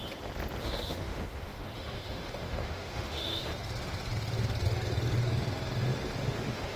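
Bajaj Pulsar 220F motorcycle ridden through city traffic: engine running under steady road and wind noise. Short horn beeps from other vehicles sound near the start and about three and a half seconds in, and a deeper engine drone swells from about four and a half to six and a half seconds in.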